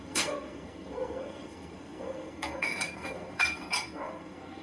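A ceramic lid is set onto a ceramic mug that has a metal spoon standing in it, giving a sharp clink about half a second in. A quick run of ringing clinks follows between about two and a half and four seconds in as the lid settles.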